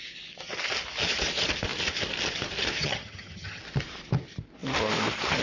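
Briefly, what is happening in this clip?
Rustling and scraping handling noise in two stretches, with several sharp knocks.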